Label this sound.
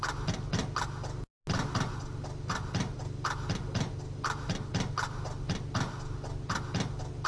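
ticking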